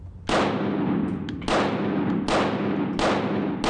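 Five pistol shots from a Walther PDP, fired in a string that quickens after the first, beginning about half a second in. Each shot rings out with a long echo off the walls of an indoor range.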